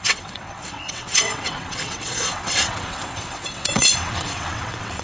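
Metal clinks and clicks as rods are handled and fitted into the metal frame of an MX1802 slingshot, with a soft scrape of a rod sliding, and a louder double clink about three and a half seconds in.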